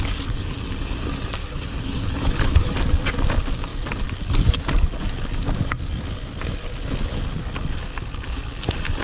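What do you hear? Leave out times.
Mountain bike riding down a dirt forest trail: tyres rolling over packed dirt and loose stones with a steady rumble, scattered knocks and rattles from the bike over bumps, and wind on the microphone.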